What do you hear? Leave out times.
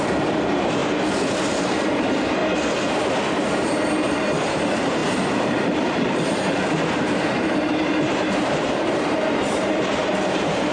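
Union Pacific manifest freight train's cars rolling past at speed: a loud, steady noise of steel wheels on rail with a steady hum running through it.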